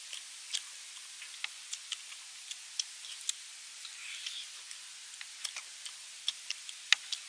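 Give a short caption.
People eating braised beef ribs by hand.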